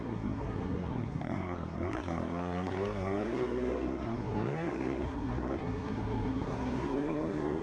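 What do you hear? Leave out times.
MX1-class motocross bikes racing, their engines revving up and down continuously, several at once with overlapping pitches.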